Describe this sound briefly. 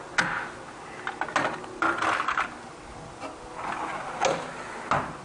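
A run of sharp clicks and knocks as hand tools and a plastic tool case are handled in a steel tool-chest drawer, ending with the drawer being pushed shut.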